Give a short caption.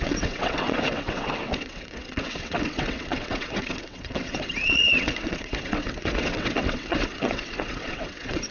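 Electric mountain bike (Cube Stereo Hybrid) ridden hard down a rough, rooty and rocky forest trail: a continuous clatter of tyres over dirt, roots and rocks with the bike's chain and parts rattling and frequent sharp knocks from impacts.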